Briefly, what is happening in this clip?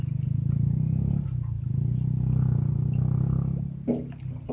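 Hands groping in shallow muddy water along a weedy bank.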